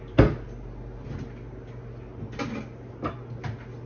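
Kitchen cupboard knocking about half a second in, followed by three lighter clatters of cookware being taken out.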